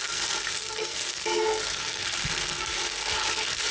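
Whole spices sizzling in hot oil in a stainless steel pressure cooker, a steady frying hiss, stirred with a metal slotted spoon.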